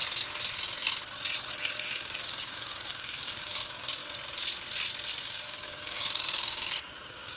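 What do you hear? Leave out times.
A shoe's sole edge being ground against a spinning sanding drum on a motor-driven spindle.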